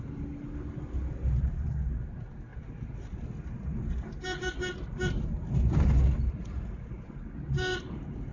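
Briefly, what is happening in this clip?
Steady low engine and road rumble inside a moving car.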